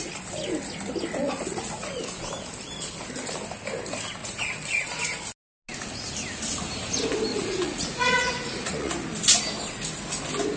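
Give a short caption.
Domestic pigeons cooing, many low coos overlapping throughout, with a few brief higher chirps.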